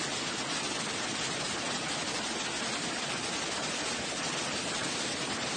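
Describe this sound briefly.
Waterfall: the steady, even rush of water falling into a pool, unchanging throughout.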